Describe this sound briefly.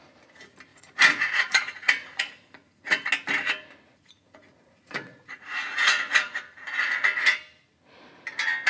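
Metal clinks and knocks of a stainless 2-into-1 exhaust head pipe being worked into place against a Harley-Davidson Dyna's engine, with several stretches of rapid ratchet clicking as the exhaust flange nuts are run on loosely.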